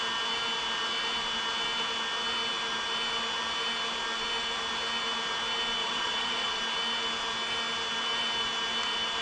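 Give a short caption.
Heat gun switched on.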